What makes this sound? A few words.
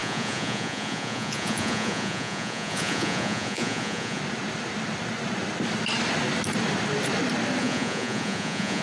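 computer mouse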